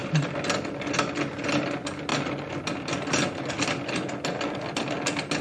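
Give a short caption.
Three-jaw lathe chuck being opened with its chuck key.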